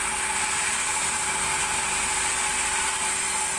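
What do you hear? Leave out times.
Sawmill vertical band saw running with a steady whine, ripping lengthwise through a thick timber slab.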